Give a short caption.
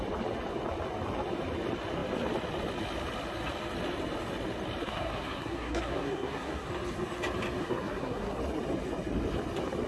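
Excavator's diesel engine and hydraulics running steadily while digging and loading, with a faint whine rising in and out and a few sharp clicks or clanks.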